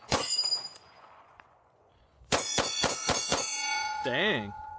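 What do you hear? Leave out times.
Staccato XC 2011 pistol fired at steel targets.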